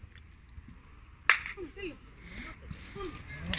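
Two sharp smacks about two seconds apart, the first the loudest sound, over a low open-air background with a few faint, distant voices calling in between.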